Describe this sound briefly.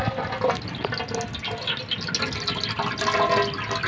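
Cooking oil poured in a thin stream into a hot, empty metal pot, splashing as it pools in the bottom.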